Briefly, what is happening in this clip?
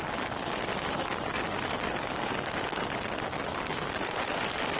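Steady rushing, buffeting wind noise on the microphone of a camera carried on a small aircraft in flight.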